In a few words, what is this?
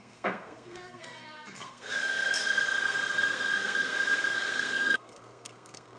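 kitchen machine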